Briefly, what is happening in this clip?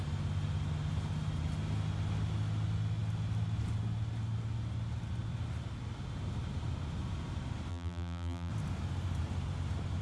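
A bus engine and road noise heard from inside the passenger cabin while the bus is driving: a steady low drone whose pitch shifts up and down as the engine changes speed.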